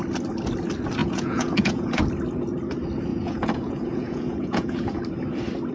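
Small boat's engine idling steadily, with scattered clicks and knocks as a crab pot is handled, the sharpest about two seconds in.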